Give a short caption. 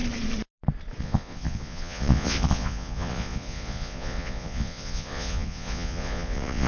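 Nukeproof Mega mountain bike clattering down a rough, wet dirt trail: tyres rolling over dirt and roots, with a steady stream of knocks and rattles from the bike.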